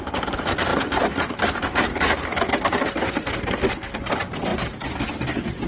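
Thin canal ice cracking and crunching against a boat's hull as it pushes through: a dense, continuous crackling of many small cracks over a low rumble.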